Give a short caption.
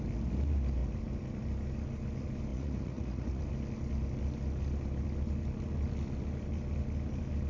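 A vintage Fiat race car's engine idling steadily, heard from on board.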